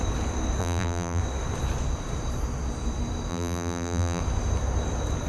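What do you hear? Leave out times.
Crickets trilling steadily in two unbroken high-pitched tones over a low background rumble.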